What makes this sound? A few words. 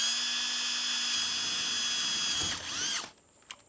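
cordless drill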